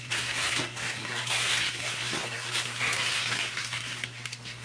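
Clear plastic packaging crinkling and rustling as a vinyl handbag is unwrapped and handled, with a couple of light clicks, under a steady low electrical hum.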